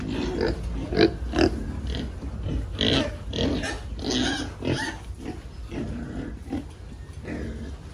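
A group of two-month-old pigs in a pen grunting and squealing, with many short calls overlapping. The loudest calls come about one and three seconds in.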